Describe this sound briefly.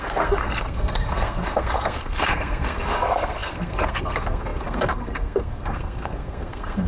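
Sea water lapping and splashing against the hull of a small wooden outrigger boat, over a steady low rumble, with scattered small knocks throughout.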